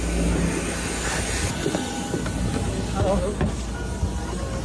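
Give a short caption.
Airport apron ambience: a steady low hum of aircraft and ground equipment with a few short knocks, on a walk up to a Ryanair jet and its boarding stairs.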